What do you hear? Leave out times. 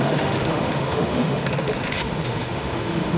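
Light metallic clinks and rattles of clutch plates and parts being handled and fitted by hand inside a transmission case.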